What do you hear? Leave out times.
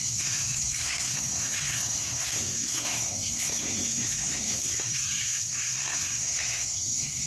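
Steady high-pitched chirring of insects.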